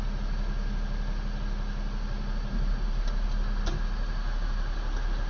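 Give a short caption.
Cummins diesel engine of a Ford F-650 dump truck idling steadily, heard from inside the cab.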